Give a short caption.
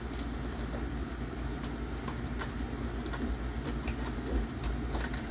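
Irregular small clicks and rattles of plastic toy parts and packaging being handled and pried loose, over a steady low hum.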